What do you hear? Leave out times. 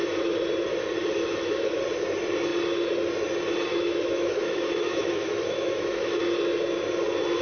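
Handheld electric mixer running at a steady speed, its beaters whipping cream in a stainless steel bowl; a loud, even whir that holds one pitch.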